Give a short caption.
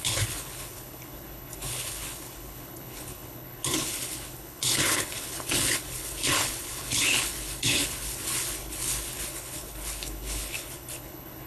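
Wooden chopsticks stirring and tossing crisp dried green laver and sesame seeds in a nonstick frying pan: intermittent light taps and scrapes against the pan.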